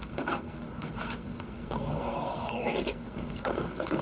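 A person chewing food quietly, with scattered soft mouth clicks.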